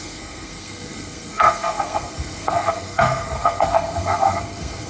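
A spatula knocking and scraping against a nonstick frying pan while stirring onions and mustard seeds frying in oil, the pan ringing after each knock. It starts about one and a half seconds in, with a few sharp knocks and then quicker, lighter strokes.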